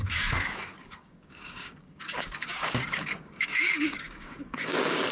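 A fishing reel working against a freshly hooked fish: a rasping buzz in four bursts of up to about a second each.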